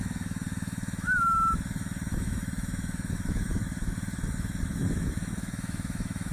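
Small engine of a radio-controlled lawn mower running steadily. About a second in comes a single short, high-pitched peep. The sound cuts off suddenly near the end.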